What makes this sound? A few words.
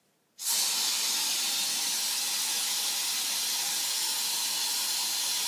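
aerosol spray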